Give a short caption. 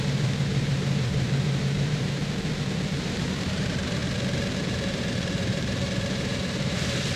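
Harsh noise wall recording: a dense, unbroken wall of distorted noise with hiss across the whole range over a heavy low drone.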